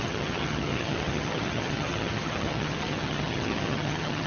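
Muddy floodwater rushing across a hill road in heavy monsoon rain: a steady, unbroken rush of water noise.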